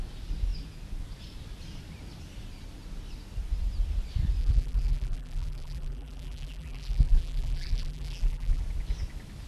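Many short bird chirps and calls, over a low rumbling noise that swells and fades several times.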